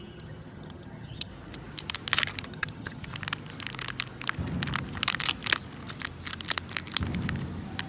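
Thin plastic crackling and crinkling as the sealed lid is peeled off a Kinder Joy egg half and the lid and plastic shell are handled, with many sharp clicks.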